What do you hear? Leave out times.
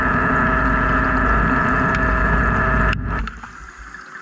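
Underwater sound from a diver's camera.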